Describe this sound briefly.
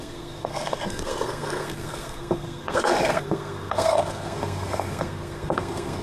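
Kitchen knife chopping green onions on a wooden cutting board.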